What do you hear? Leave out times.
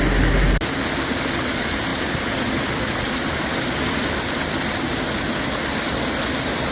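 Hot spring water rushing steadily down a steaming rock cascade.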